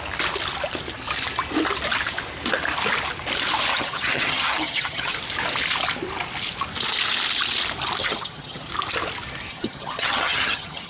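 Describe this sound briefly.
Muddy water splashing and sloshing in irregular bursts as it is scooped from a hole with a cut-off plastic bottle and poured into a plastic bucket of live eels.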